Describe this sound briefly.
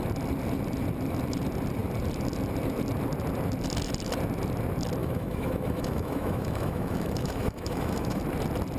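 A mountain bike ridden along a trail: a steady, loud rush of wind on the microphone over the bike's rolling noise, with a few brief knocks.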